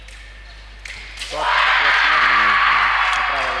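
A female fencer's long, loud shout after scoring a touch. It starts about one and a half seconds in and is held for more than two seconds.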